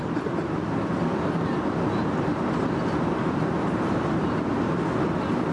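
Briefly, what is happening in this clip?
Steady, loud drone of airliner cabin noise: the engines and the rush of air heard inside the passenger cabin.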